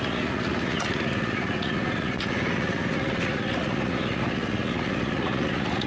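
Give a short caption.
Aseel rooster pecking grain from a plastic bowl.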